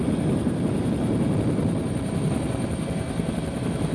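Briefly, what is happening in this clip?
Helicopter rotor and engine noise heard from aboard the aircraft, steady with a rapid beat, across several edited shots.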